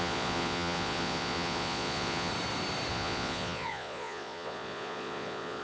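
Miter saw running at full speed with a high steady whine while cutting a thin strip of pine. About three seconds in, the trigger is released and the blade spins down with a falling pitch, leaving a faint steady hum.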